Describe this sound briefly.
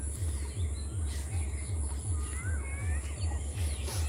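Outdoor rural ambience.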